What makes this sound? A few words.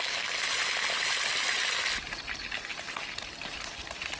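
frying fish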